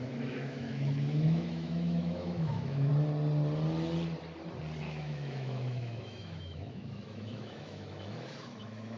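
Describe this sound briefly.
Rally car engines revving hard, their pitch climbing and dropping with throttle and gear changes as one car after another passes, with spectators talking.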